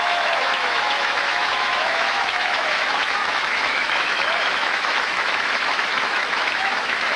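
Large crowd applauding steadily, with a few scattered voices calling out over the clapping.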